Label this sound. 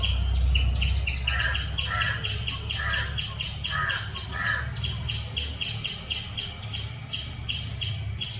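squirrel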